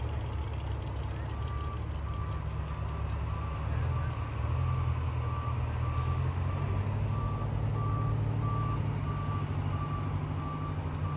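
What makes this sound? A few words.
fire truck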